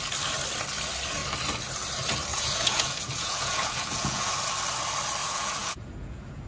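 Kitchen tap water running and splashing onto grapes in a plastic punnet in a stainless steel sink. It cuts off suddenly about six seconds in, leaving a quieter low hum.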